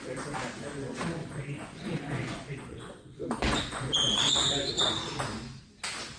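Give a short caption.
Table tennis ball clicking back and forth off paddles and table in a series of rallies, with short sneaker squeaks on the sports floor during the faster exchanges.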